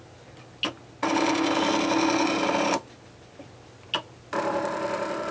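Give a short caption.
Cricut die-cutting machine at work.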